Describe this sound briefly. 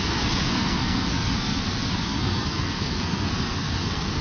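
Ocean surf breaking on a sandy beach: a steady, unbroken rushing noise of waves and foam.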